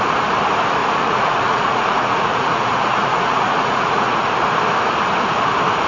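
Steady, even rushing noise with no separate events in it: outdoor ambience, most likely water or wind.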